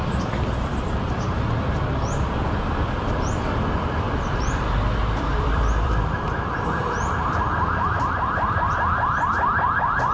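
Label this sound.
traffic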